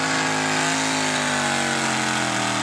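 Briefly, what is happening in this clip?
V8 engine of a hot rod pulling tractor running hard under load while pulling the sled. Its note holds steady.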